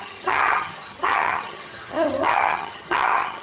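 Small dog barking over and over, a sharp bark about every two-thirds of a second, as it goes after a bee it is trying to catch.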